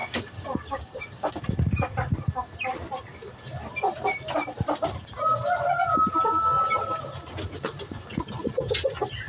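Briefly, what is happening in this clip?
A flock of chickens clucking and calling, with three longer drawn-out calls standing out.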